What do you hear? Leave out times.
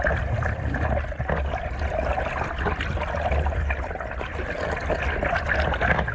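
Muffled, continuous rushing and gurgling of stream water heard from under the surface, with a low rumble and short bubbly warbles.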